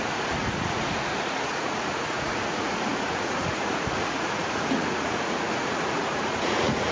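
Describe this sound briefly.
Swollen, muddy floodwater rushing and churning over rocks and debris in a stream channel.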